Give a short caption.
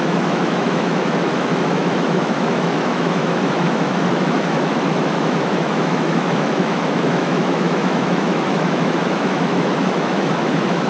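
Mountain stream rushing over rocks and small cascades close to the microphone: a loud, steady, unbroken rush of water.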